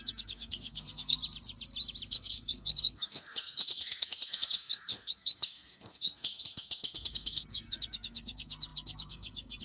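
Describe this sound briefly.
Purple-throated sunbird (kolibri ninja) singing a long, rapid run of sharp, high-pitched chirps and trills, with brief breaks.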